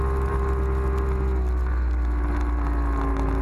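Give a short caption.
Bass boat's outboard motor running hard at speed.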